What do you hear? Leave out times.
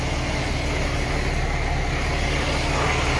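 DAF CF 400 tractor unit's inline-six diesel engine idling steadily.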